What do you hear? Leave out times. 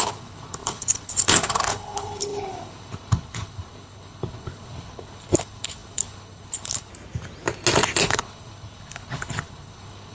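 Metal coins clinking and tapping together in the hand.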